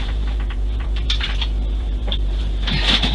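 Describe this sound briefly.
A steady low hum with a few faint taps and rustles of small things being handled.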